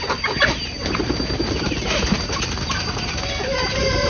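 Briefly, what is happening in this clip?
A flock of free-range chickens clucking, with roosters crowing now and then.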